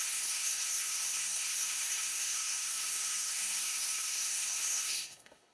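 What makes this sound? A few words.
heat gun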